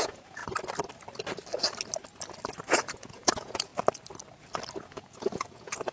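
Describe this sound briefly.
Close-up eating sounds of rice and curry eaten by hand: irregular wet smacking and chewing clicks, with the squelch of fingers mixing rice into the curry.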